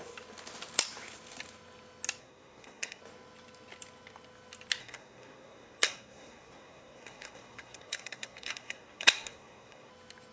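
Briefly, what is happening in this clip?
Plastic parts of a Takara D-98 reissue Transformers G1 Sixshot figure clicking and knocking as it is transformed by hand from jet mode.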